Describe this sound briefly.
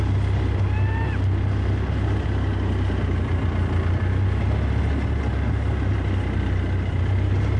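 Steers mooing: four calls in quick succession, each rising and falling in pitch.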